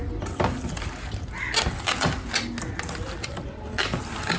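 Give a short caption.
Raw fish pieces being mixed by hand with spice powder in a stainless steel bowl: wet squelching with irregular sharp clicks of fish and fingers against the steel, bunched in a few quick clusters.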